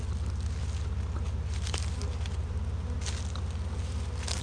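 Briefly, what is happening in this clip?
A honeybee swarm of tens of thousands of bees flying close around, making a steady, dense buzzing hum. Scattered sharp crackles and clicks run through it.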